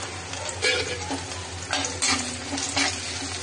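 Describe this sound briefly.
Chopped makhana (fox nuts) and other dry fruits sizzling as they fry in desi ghee in a metal kadhai.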